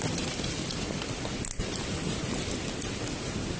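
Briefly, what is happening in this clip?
Dry pine-needle tinder crackling as it catches and flares up, with scattered sharp pops.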